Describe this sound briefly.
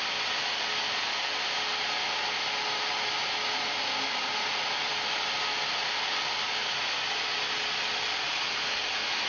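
CNC router spindle with a 1/2-inch end mill cutting EPS foam at 80 inches per minute, mixed with the rushing suction of the dust collector drawing the foam chips up through the brush shroud. The noise is loud and steady throughout.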